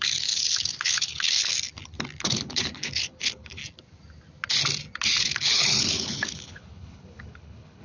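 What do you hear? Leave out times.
Adventure Force RC stunt car driving on a trampoline mat: its electric motors whir in bursts, and its rubber tyres scrape and click against the mat.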